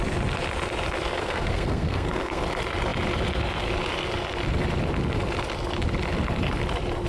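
Mountain bike tyres rolling fast over a gravel trail, with a steady crunch and crackle of grit under the tread, over a low wind rumble on the microphone.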